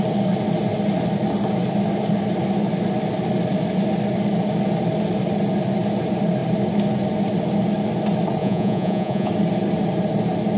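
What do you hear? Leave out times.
Kitchen range hood extractor fan running with a steady hum.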